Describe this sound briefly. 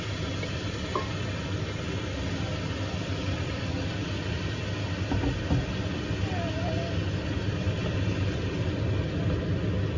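Steady hiss with a low hum from a lidded stainless steel pot of adobo cooking on an induction hob.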